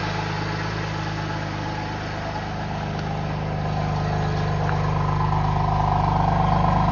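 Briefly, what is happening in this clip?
BMW M2 Competition's twin-turbo inline-six idling steadily, getting gradually louder as the quad exhaust tips come close.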